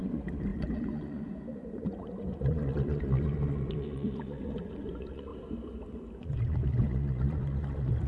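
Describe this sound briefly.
Muffled underwater pool sound: low churning and bubbling water. Late on, a rising hiss of splashing and bubbles joins it.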